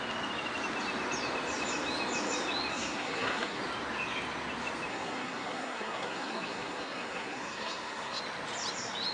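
Wild birds calling over a steady outdoor background hiss. One bird gives a long, fast trill of evenly spaced notes that slides slightly lower over the first half, and sharper high chirps come in short groups near the start and again near the end.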